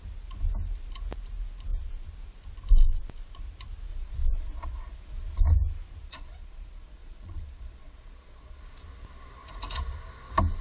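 Hands working on parts in a car's engine bay: scattered clicks and knocks of hard plastic and metal being handled, the loudest about two and a half seconds in, with a brief ringing note around nine seconds in.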